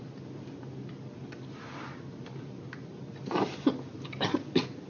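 A few crisp crunches between about three and a half and five seconds in: a mouthful of raw carrot being chewed. Before them there is only a faint steady room hum.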